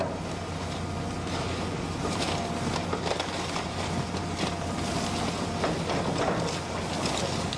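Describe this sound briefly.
Hydraulic excavator's diesel engine running steadily while its bucket breaks up a wood-frame house, with repeated cracking and crunching of splintering timber and falling debris.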